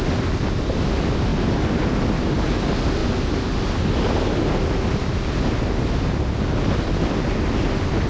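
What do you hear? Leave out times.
Wind buffeting the microphone over the steady rush of open-sea waves, with a faint steady tone running underneath.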